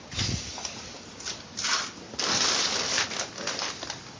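Crunching and rustling in irregular bursts: footsteps through dry, fallen leaves and the handling of a plastic tarp.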